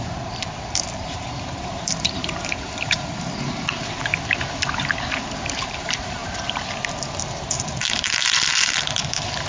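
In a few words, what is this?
water splashing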